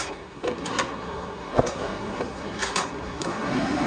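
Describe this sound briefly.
Pillar drill press drilling bolt holes in a cast truck brake drum through a drill jig: a few sharp metallic clinks early.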